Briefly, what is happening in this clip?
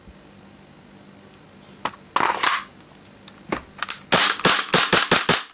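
Tokyo Marui Sentinel Nine gas blowback airsoft pistol firing with its slide cycling. A couple of single shots come first.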